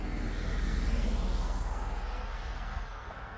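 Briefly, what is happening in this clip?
Vehicles passing one after another with a rushing sound, each swelling and fading.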